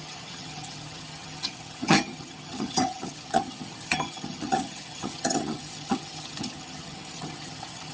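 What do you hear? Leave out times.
Sliced onions, garlic and a dried red chilli frying in oil in an aluminium pot, with a steady sizzle.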